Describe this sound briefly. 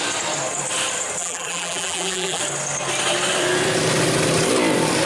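Modified 120cc four-stroke drag motorcycles.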